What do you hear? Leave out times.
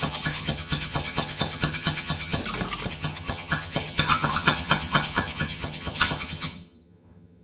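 Metal whisk beating a liquid mixture in a small stainless steel bowl, clinking rapidly against the bowl's sides.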